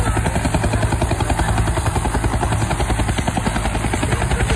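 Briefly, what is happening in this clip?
Bell UH-1 'Huey'-type turbine helicopter running steadily on the ground, its main rotor beating a fast, even blade chop over the engine whine.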